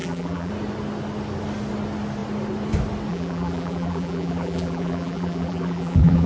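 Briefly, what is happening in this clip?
Steady low hum of a fan or air-handling unit, with two dull low thuds.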